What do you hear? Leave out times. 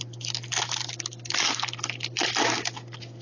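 Foil wrappers of Panini Contenders football card packs crinkling and tearing open by hand, in irregular crackly bursts, over a steady low hum.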